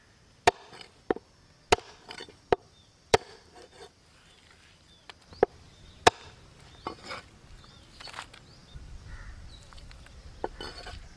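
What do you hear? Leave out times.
Cleaver chopping through rooster meat and bone on a wooden log-slice chopping block.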